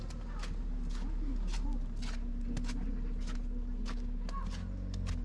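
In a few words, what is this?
footsteps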